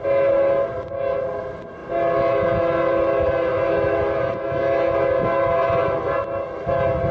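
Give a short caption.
CSX freight locomotive's multi-note air horn played as a horn show.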